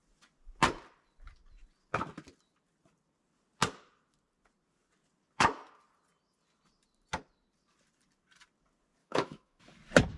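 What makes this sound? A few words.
knocks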